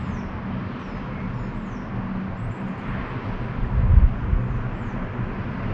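Outdoor town ambience: a steady low hum of distant traffic, with wind buffeting the microphone in gusts, strongest about halfway through. Short, high, thin descending bird chirps come and go above it.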